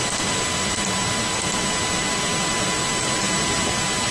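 A few faint clicks of a computer mouse, some in quick pairs, over near-silent background hiss.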